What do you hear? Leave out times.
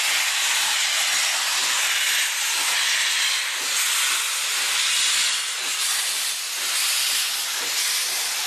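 Two steam locomotives, NM25 leading and W934 behind, pass close by hissing steam.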